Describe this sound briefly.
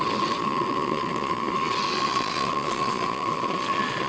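Water heating in a glass beaker, a steady simmering hiss with a few faint bubbling pops, under a constant high-pitched hum.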